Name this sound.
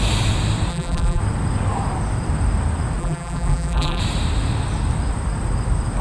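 breathing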